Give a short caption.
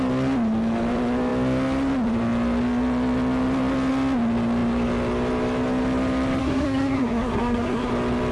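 Formula Two car's turbocharged four-cylinder engine at full throttle, heard on board, with quick gear changes as small steps in pitch.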